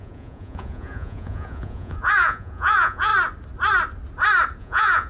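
Crow cawing six times in a quick series, about two caws a second, starting about one and a half seconds in.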